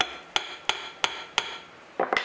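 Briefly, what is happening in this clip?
Hammer blows on the rusted cast-iron cylinder head of a diesel engine being dismantled. A few scattered metallic knocks come first.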